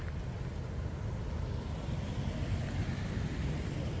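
Steady rumble of road traffic passing on a busy multi-lane road.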